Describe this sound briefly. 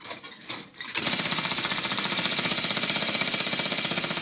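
Electric jackhammer breaking up a concrete slab, hammering in long runs broken by three short pauses.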